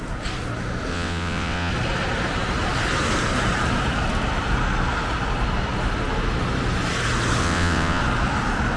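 Steady road traffic noise from cars on the adjacent road, swelling twice as vehicles pass, around the middle and again near the end.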